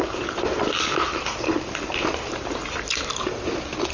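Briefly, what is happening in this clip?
Two people eating rice and pork curry with their hands: chewing and irregular sharp, crunchy bites, with louder crunches now and then.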